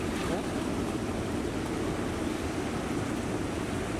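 Steady rush of wind and choppy water, with wind buffeting the microphone into a low rumble.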